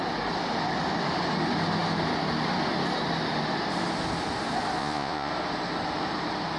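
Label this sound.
diesel train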